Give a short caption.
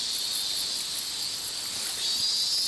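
A chorus of insects chirping in pulsing bursts, with a steadier high hiss beneath. A few sharp clicks stand out now and then.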